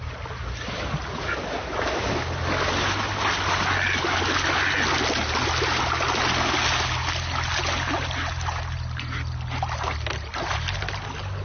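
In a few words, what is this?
duck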